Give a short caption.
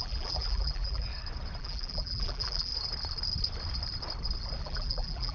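Wind buffeting the microphone in a steady low rumble, with small waves lapping on a gravel shore and a steady high-pitched whine above it.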